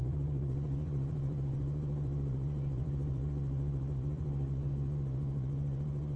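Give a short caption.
Helicopter in flight heard from inside the cabin: a steady, loud drone from the rotors and engine with a strong low hum.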